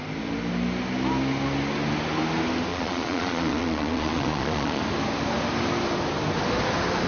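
Road traffic passing close by at low speed: the engines and tyres of cars and small vans going past, a continuous noise with engine notes that rise and fall gently as the vehicles go by.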